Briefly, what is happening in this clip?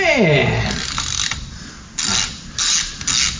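Hand tools working on metal: irregular spurts of ratchet-like clicking and scraping.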